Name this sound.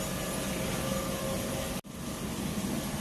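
machinery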